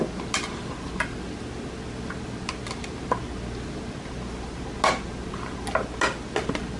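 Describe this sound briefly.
Hard Lucite purse being handled and opened: its lid, brass clasp and hinged Lucite handle click and clack against the plastic body in sharp, irregular taps.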